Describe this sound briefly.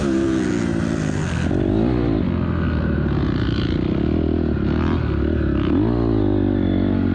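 2006 Honda CRF250R dirt bike's single-cylinder four-stroke engine, heard up close from on board, revving up and down over and over as the rider works the throttle and gears around a motocross track.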